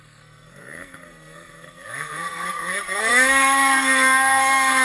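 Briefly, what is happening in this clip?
Race-prepped Ski-Doo 872 cc big-bore E-TEC two-stroke snowmobile engine.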